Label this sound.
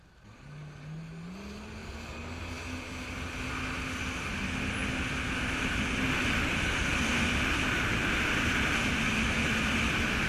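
jet ski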